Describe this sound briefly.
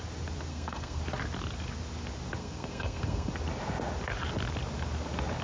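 Garden fork digging sifted compost and organic fertilizer into soil: the tines crunch and scrape through the dirt in a run of short, irregular strokes.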